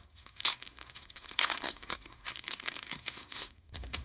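Clear plastic wrapper being torn open and crinkled off a small card calendar, in irregular rustles, the loudest bursts coming just under a second in and again at about a second and a half.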